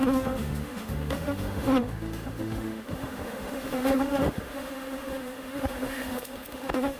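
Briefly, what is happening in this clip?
A swarm of Africanized honey bees (killer bees) buzzing steadily around their hive in an irrigation pipe, a loud, even hum. Now and then a single bee whines past close by, its pitch sliding up and down.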